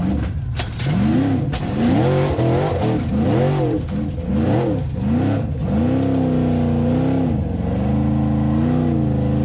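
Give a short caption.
Formula offroad buggy's engine heard from inside the open cockpit, revved up and down over and over as the throttle is pumped on a steep dirt climb.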